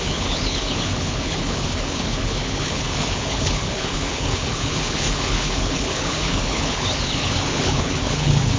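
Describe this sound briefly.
Steady rush of fast-flowing brown floodwater.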